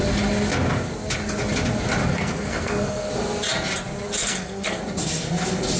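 Beetleweight combat robots hitting each other and the arena wall: about a dozen sharp, irregular clanks and bangs over several seconds, with crowd chatter underneath.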